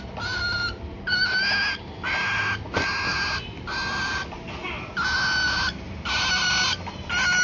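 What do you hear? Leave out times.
Cockatiel calling over and over.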